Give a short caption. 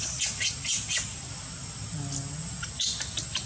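A baby monkey's short, high-pitched squeaks.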